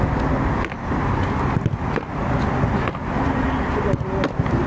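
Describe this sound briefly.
Footballs being kicked, about ten sharp thuds at irregular intervals over a steady background hum.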